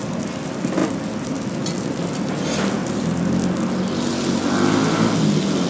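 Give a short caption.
A whole fish on a banana leaf sizzling on a gas-fired flat-top griddle.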